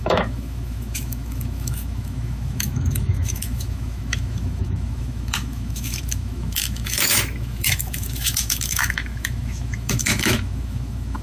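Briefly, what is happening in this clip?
Scattered small clicks, taps and scrapes of metal pry tools against the plastic frame and parts of a Samsung Galaxy A02s phone being taken apart, coming in clusters.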